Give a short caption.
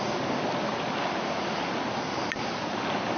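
Steady rushing of water from a line of churning white water across the river, which the paddler guesses may come from a broken pipe under the river.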